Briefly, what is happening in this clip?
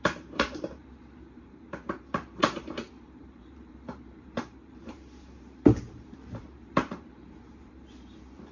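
Metal clicks and knocks from the folding tube legs of a Snow Peak Connection Table being swung out and handled against the metal tabletop, irregular.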